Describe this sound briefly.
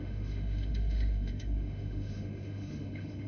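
Squash jam being ladled into glass jars: light clinks of a utensil against glass.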